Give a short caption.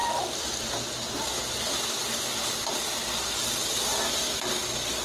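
Chopped onions, green chillies and garlic sizzling in hot oil in an aluminium kadai, stirred with a metal ladle that scrapes and taps against the pan now and then.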